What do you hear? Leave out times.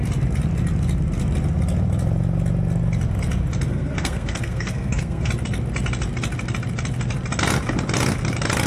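Harley-Davidson V-twin motorcycle engines rumbling at idle and revving, with rises and falls in pitch.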